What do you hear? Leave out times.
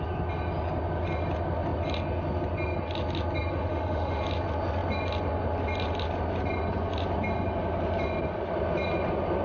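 Diesel locomotive running, a steady set of engine tones growing gradually louder.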